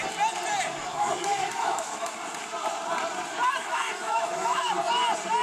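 Several indistinct voices calling out over the general chatter of a crowd.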